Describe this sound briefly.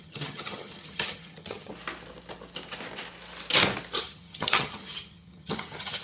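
A large cardboard shipping box being opened by hand: a box cutter slicing through packing tape and cardboard flaps being pried up and folded back, with scattered knocks and scrapes.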